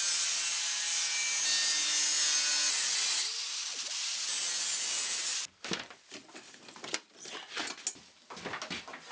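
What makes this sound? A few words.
angle grinder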